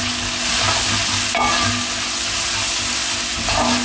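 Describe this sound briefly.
Crushed garlic, shallots and turmeric powder sizzling in hot coconut oil in a clay pot while a wooden spatula stirs them, with a steady frying hiss and several sharp knocks and scrapes of the spatula against the pot. This is the turmeric being sautéed until its raw smell is gone.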